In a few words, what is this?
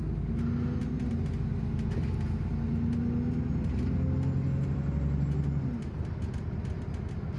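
bus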